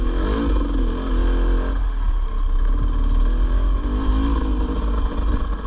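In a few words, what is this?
dirt bike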